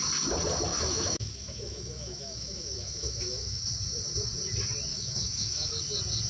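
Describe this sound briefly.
A steady high-pitched chorus of insects trilling throughout.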